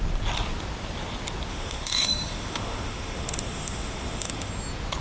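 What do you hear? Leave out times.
Spinning reel being handled.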